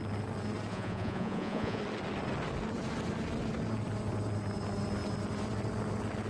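Small remote-controlled drone's propellers buzzing steadily as it flies low, the hum wavering slightly in pitch as it manoeuvres.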